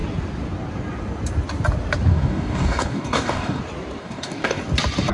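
Street hubbub with a scatter of sharp clacks and knocks from stunt scooters on stone paving, the loudest a knock about three seconds in.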